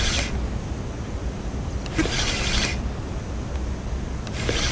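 Spinning reel cranked in three short spells about two and a half seconds apart, each a brief scratchy whir: the stepped retrieve of a jig lure.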